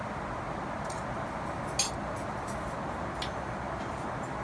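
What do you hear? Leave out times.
Steady airliner cabin noise in flight, the even sound of engines and airflow.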